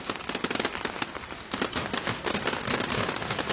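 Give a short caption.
Fireworks finale.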